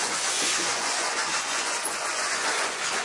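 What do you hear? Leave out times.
Covered hopper cars of a freight train rolling past on curved track.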